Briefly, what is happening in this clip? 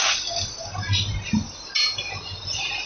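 A puda frying in ghee on a nonstick tawa with a faint sizzle, broken by several sharp clicks and scrapes of a metal spatula against the pan as the pancake is turned.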